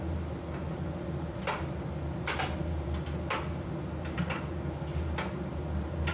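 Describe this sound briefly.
AEG AbsoluteCare heat pump tumble dryer drying a load of cottons: a steady low hum from the running machine.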